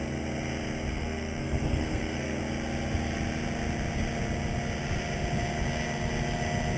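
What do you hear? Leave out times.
Paramotor engine idling steadily.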